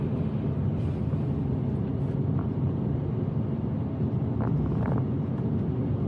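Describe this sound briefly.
Steady engine and tyre rumble of a car driving through city traffic.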